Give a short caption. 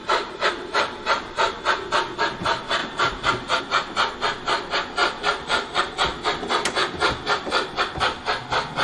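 Gauge 1 model of a Prussian T3 (Baureihe 89) steam tank locomotive running.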